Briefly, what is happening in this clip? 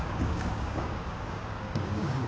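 Aikido hip throws (koshinage): a thrown partner lands on the tatami mats with heavy thuds.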